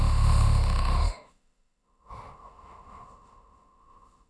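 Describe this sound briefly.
A person snoring.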